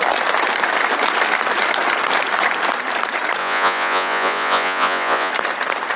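A large audience applauding steadily, many hands clapping together.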